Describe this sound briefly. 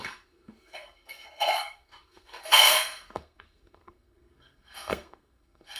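Small plastic clicks and rattles of diamond-painting drills being handled: the drill pen tapping drills onto the canvas and drills shifting in their tray.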